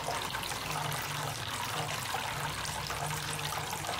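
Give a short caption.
Terracotta tabletop fountain running: a thin stream of water falls steadily from a clay pot's spout into a terracotta bowl, a continuous trickle.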